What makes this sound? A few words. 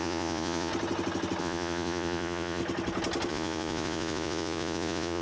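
diesel engine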